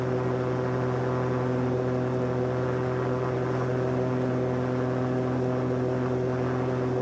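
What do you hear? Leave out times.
Osprey 2 amphibious seaplane's piston engine and propeller in flight, heard from inside the cockpit: a loud, steady drone with an unchanging pitch.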